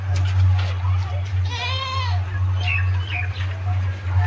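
A goat bleating once, a quivering call about two seconds in, with a few short bird chirps and a steady low hum underneath.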